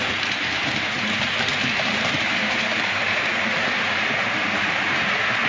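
Model train running along layout track, a steady rolling hiss from its wheels and motor with faint clicks over the rail joints.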